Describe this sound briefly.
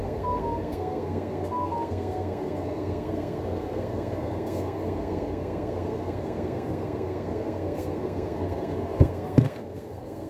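A steady low mechanical hum and rumble.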